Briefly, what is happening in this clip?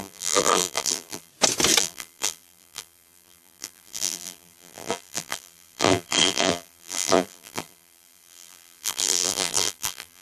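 Handling noise: rustling and rubbing against the handheld camera's microphone, in three irregular clusters of short scraping bursts.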